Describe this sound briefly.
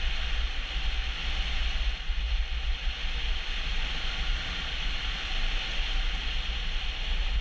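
Wind buffeting the microphone of a helmet-mounted camera at riding speed, with a steady hiss of bike tyres rolling over a dirt trail.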